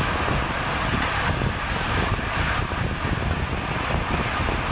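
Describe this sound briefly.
Steady wind rushing over a GoPro's microphone on a racing bicycle at speed, with road and tyre noise underneath.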